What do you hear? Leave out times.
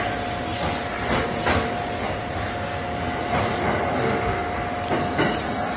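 E231 series electric train running, heard from the cab.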